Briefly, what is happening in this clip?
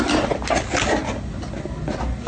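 Small cardboard box being handled and opened by hand.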